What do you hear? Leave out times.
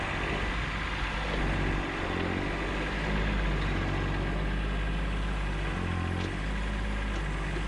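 Diesel engine of a 1991 Kubota B7100 compact tractor running steadily while it powers a Bradco 3265 backhoe digging hardpan. The engine note dips and swells as the hydraulics take load, and there are a few short scrapes and clicks from the bucket working in rocky ground.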